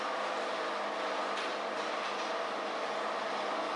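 Homemade dowel-making machine running under load: its two electric motors hum steadily while the cutter head shaves a wooden stick round as the gearbox feed pulls it through. A couple of faint clicks sound in the middle.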